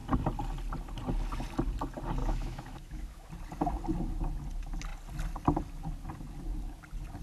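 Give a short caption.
Sea kayak paddling: an Ocean Kayak Prowler Elite 4.5 sit-on-top being paddled through choppy water, with irregular paddle-blade splashes and water slapping the hull over a low wind rumble on the camera mic.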